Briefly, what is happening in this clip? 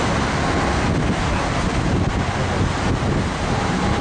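Wind buffeting the microphone on the open upper deck of a moving bus, over steady city traffic noise.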